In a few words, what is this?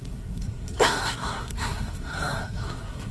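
gasping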